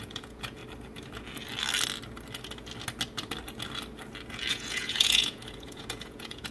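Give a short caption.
Small metal ball clicking and rattling as it rolls down the plastic tracks of a 3D-printed marble machine, with fine ticking as its top knob is turned by hand to lift the ball. Four louder rolling runs stand out over the steady clicking.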